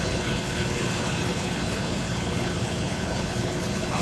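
Steady mechanical hum with a background hiss, and a faint knock near the end.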